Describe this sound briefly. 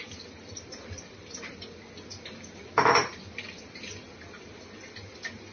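Spatula stirring chopped onions in a pan of hot oil, with small clicks and scrapes of utensil on metal over a faint steady frying sizzle.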